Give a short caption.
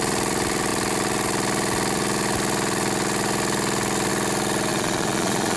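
Portable engine-driven rice thresher running steadily while threshing palay, a constant mechanical hum.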